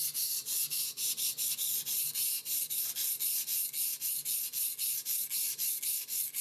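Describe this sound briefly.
A blue steel Moritaka mini nakiri stroked back and forth on a wet 320 grit Nubatama Bamboo waterstone.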